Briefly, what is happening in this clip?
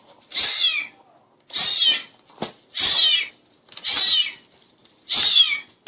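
Kittens mewing.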